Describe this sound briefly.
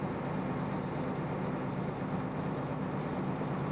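Mack dump truck's diesel engine idling steadily.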